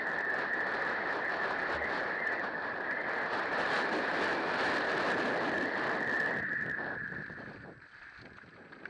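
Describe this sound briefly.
Mountain bike descending a dirt trail at speed, heard from a helmet camera.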